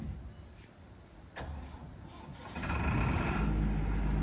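A click, then a Tata Cummins 62.5 kVA four-cylinder turbocharged diesel generator in its soundproof canopy starting up: the engine catches about three seconds in and settles into a steady run.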